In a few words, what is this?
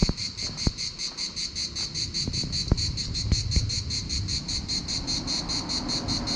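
insects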